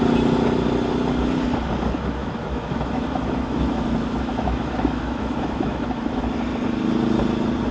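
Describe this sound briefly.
Honda CB500X parallel-twin engine heard from the rider's seat on the move, with wind and road noise.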